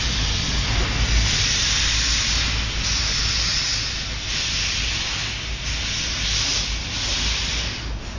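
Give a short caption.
Steam locomotive letting off steam as it moves off the turntable.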